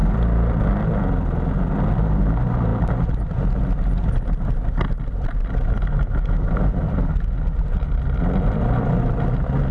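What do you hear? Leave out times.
Harley-Davidson MT350's single-cylinder four-stroke engine running as the motorcycle rides a wet, muddy trail, its note stepping up and down with the throttle, with scattered short knocks.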